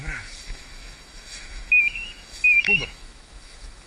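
Two short high-pitched beeps about half a second apart, the first stepping up in pitch, with a sharp snap on the second.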